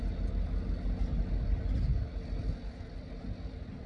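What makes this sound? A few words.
boat hoist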